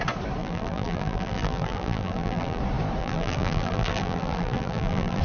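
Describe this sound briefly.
Engine and road rumble of a moving vehicle heard from inside its cabin, steady and low, with a thin constant whine and a few brief clicks or rattles.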